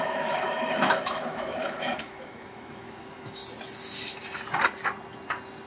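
OKI C711 colour laser printer running as it finishes printing a page with its newly fitted fuser unit, a steady mechanical hum with a few clicks, stopping about two seconds in. A little later comes a rustle of paper and a few light clicks as the printed page is taken from the output tray.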